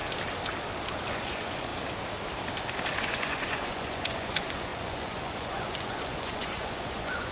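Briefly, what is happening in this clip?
Black-capped chickadee pecking at and tearing dry reed stems: a scattered run of small sharp clicks and crackles.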